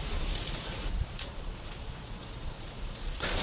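Meat sizzling on a charcoal kettle grill, an even hiss with small crackles that starts abruptly about three seconds in. Before it there is only a low rumble with a single sharp click.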